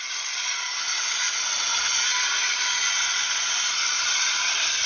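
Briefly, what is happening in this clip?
Ryobi angle grinder cutting into a granite stone, a steady high grinding whine with the grit of the wheel on the stone.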